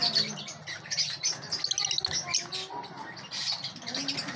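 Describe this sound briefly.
A flock of caged lovebirds chirping and chattering.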